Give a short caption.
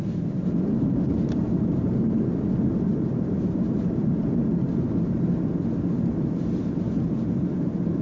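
Mitsubishi Pajero Mini kei SUV on the move.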